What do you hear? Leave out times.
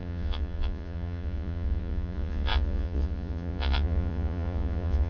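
Jeep driving slowly off-road over a dirt track and beach gravel: a steady low rumble of engine and tyres, with scattered short sharp clicks and knocks.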